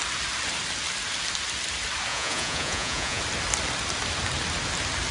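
Steady light rain falling through spruce woods, faint, with scattered ticks of single drops.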